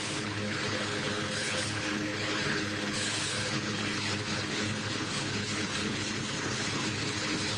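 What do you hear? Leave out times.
Loaded coal train's cars rolling past close by: a steady, loud rumble of steel wheels on the rails with a constant low hum.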